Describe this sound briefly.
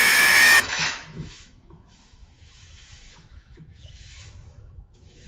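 Metal clanks and knocks as clamps and a straightedge are set on a quarter-inch steel plate.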